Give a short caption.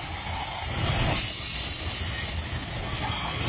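Fully loaded container freight wagons rolling past on the track: a steady rumble of wheels on rail with a hiss over it. Now and then wheelsets knock over the rail joints.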